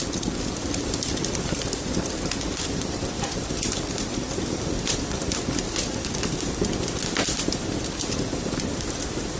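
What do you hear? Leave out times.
Wood fire burning in a fireplace: irregular sharp crackles and pops over a low steady rush of flame.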